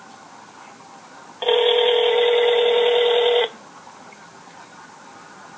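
Ringback tone of an outgoing mobile phone call, heard through the phone's speaker: one steady ring about two seconds long, starting about one and a half seconds in, while the call is still unanswered.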